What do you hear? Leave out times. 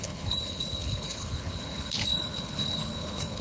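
Flock of sheep and goats grazing.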